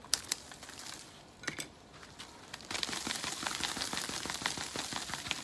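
Old sandy potting soil crumbling and pattering off a camellia's root ball as the plant is shaken and rubbed with a rubber-gloved hand, to clear the old soil before repotting. A few scattered ticks at first, then a dense crackling rustle from a little past two and a half seconds in.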